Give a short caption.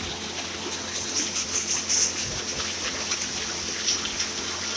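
Water running and splashing over rock, a steady trickling rush with no break.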